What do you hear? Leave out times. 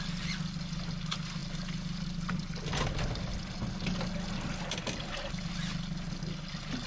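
Small fishing boat's engine running steadily underway, a constant low hum, with water splashing against the hull.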